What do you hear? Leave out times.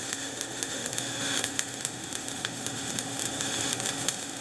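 Stick (SMAW) welding arc: a 1/8-inch 7018 electrode at about 119 amps crackles steadily and unbroken while laying a cover pass on steel pipe. A steady hum runs underneath.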